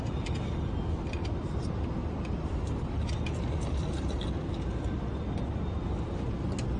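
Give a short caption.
Outdoor city background: a steady low rumble with scattered faint clicks and ticks.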